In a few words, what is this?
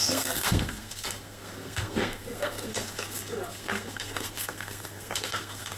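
envelope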